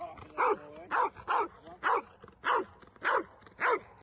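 Belgian Malinois barking repeatedly, about two barks a second, eight barks in all, with a short whine about half a second in.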